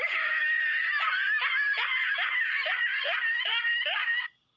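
High-pitched, rhythmic laughter, about three pulses a second, cutting off abruptly near the end.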